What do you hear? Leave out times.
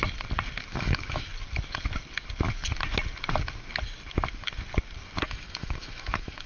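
Mountain bike ridden fast down a rough forest dirt trail: a constant rattle of quick clicks and knocks from the bike jolting over the ground, over a low rumble from the tyres and wind.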